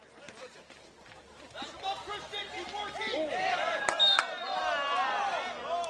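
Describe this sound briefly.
Many voices shouting over one another at an outdoor soccer match.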